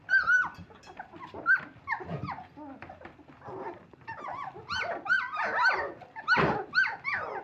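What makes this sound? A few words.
puppy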